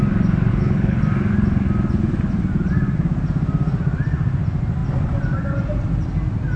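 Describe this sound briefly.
Outdoor ambience: a steady low rumble.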